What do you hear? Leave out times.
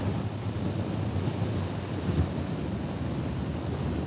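Honda Forza scooter on the move.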